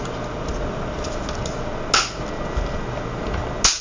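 Two sharp plastic clicks, about two seconds in and again near the end, the second the louder, with a few faint ticks between: the snap-fit clips of a Dell Latitude D630 laptop's plastic case being pressed shut.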